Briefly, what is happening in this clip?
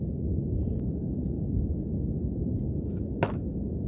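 Steady low rumble of wind and surf on an open beach.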